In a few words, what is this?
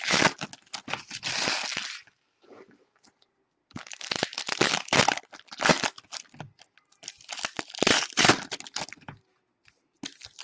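card pack wrapper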